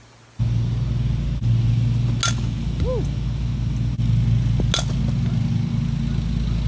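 Softball bat hitting pitched balls: two sharp pings about two and a half seconds apart, each with a brief ring, over a steady low background rumble.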